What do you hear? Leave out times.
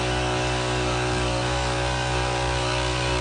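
Honda WX10 portable water pump's small four-stroke engine running steadily while pumping water out through a garden hose.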